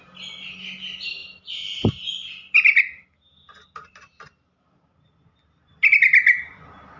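Yellow-vented bulbul calling: a run of bubbly chattering notes, then a short loud rattling trill about two and a half seconds in and another about a second before the end. A brief low thump comes in the middle of the chatter.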